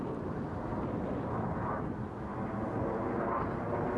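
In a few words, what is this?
jet aircraft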